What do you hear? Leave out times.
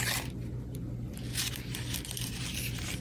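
Paper pages and tags of a handmade junk journal rustling and crinkling as they are turned by hand, in several short bursts, over a steady low hum.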